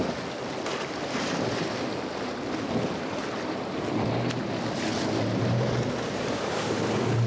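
Boat hull slapping through choppy water with spray and wind on the microphone. About halfway in, the low drone of twin Yamaha 350 V8 four-stroke outboards joins and grows louder as the boat passes close.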